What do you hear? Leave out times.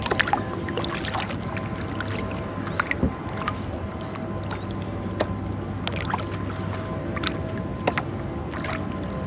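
Kayak being paddled on calm water: irregular small splashes, drips and knocks of the paddle and water against the hull, over a faint steady hum.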